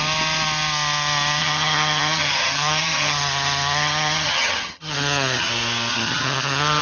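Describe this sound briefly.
Chainsaw cutting into wood during carving, its engine revving up and easing off over and over.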